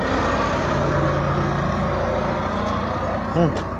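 Steady engine hum and noise from a running motor vehicle, beginning abruptly just after the start, with a short voice call near the end.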